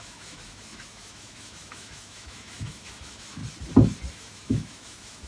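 A wooden wall shelf being dusted by hand: faint rubbing, with a handful of soft knocks in the second half, the loudest about four seconds in.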